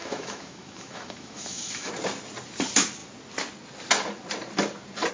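A small box being handled: scattered light clicks and knocks, with a brief rustle about one and a half seconds in.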